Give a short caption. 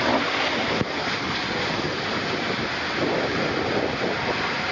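Water rushing and splashing around a rider sliding down an enclosed fibreglass tube water slide, loud and steady.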